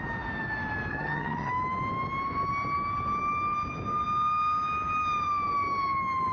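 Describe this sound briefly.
Fire engine siren wailing.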